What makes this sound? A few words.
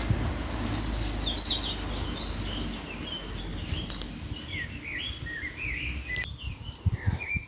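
bird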